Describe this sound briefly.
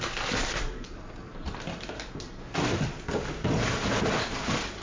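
Foil wrapper of a Bowman Draft Super Jumbo trading-card pack crinkling in repeated bursts as it is handled and torn open.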